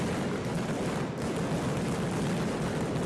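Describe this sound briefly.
A long string of firecrackers going off in rapid, unbroken bangs, a dense continuous crackle.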